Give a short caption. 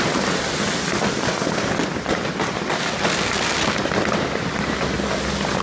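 Many fireworks and firecrackers going off at once in a dense, continuous barrage of cracks and pops with no let-up.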